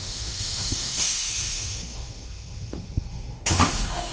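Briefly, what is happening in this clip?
An M7 railcar toilet with a stainless steel bowl flushing. A click.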